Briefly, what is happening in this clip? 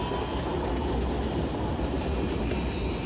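Alstom Citadis low-floor tram passing by.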